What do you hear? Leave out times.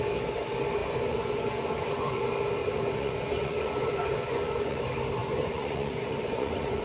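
Electric train set 2453F running at speed.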